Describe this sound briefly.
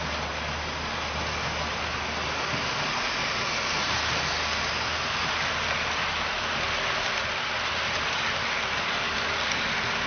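HO-gauge model train, a KATO EF58 electric locomotive hauling a rake of baggage cars, running along the track: a steady hiss of the wheels rolling on the rails, with a low steady hum underneath.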